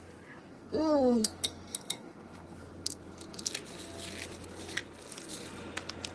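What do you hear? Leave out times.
Light clinks and knocks of kitchen utensils against dishes and containers.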